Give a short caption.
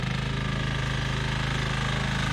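Diesel engine of a Dzik two-wheeled walking tractor running steadily under load while it pulls a hole-making implement through wet clay.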